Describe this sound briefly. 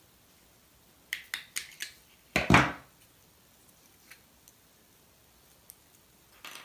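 Small plastic parts of a disassembled alarm clock being handled, giving scattered light clicks and knocks.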